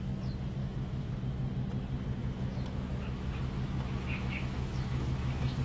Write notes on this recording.
Birds singing, The sound of a distant fishing boat, Wind and Trees, Zoom H2n MS+XY